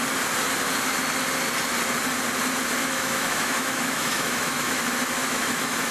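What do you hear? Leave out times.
Rows of Rieter ring spinning frames running in a spinning mill hall: a steady, dense machine din with a constant low hum underneath.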